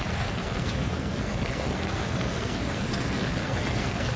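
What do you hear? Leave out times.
Steady rain falling on a wet road and foliage, an even wash of noise with a few faint spattering drops.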